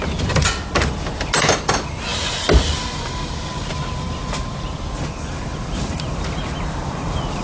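A few sharp knocks and clatters, the loudest about one and a half and two and a half seconds in, followed by a faint steady high tone lasting a few seconds.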